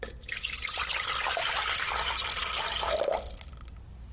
Pouring Water Into Metal Pot or Kettle
Clean recording of water being poured into a metal pot, meant to emulate the sound of water being poured into a kettle/teapot. Would work for pouring any liquid into almost any metal container (metal containers give off a subtle "twang" that isn't generally produced when pouring into other material containers such as glass, ceramic, plastic, wood, etc).
No processing of any kind applied.